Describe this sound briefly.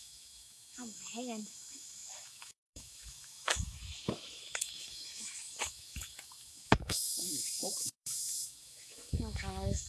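Mostly quiet.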